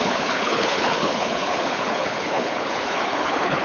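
Many swimmers running through shallow sea water and diving in, a steady rush of splashing with the sea's surf.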